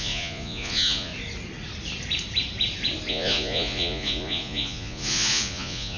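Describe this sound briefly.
Rose-ringed parakeets feeding and flying about a feeder.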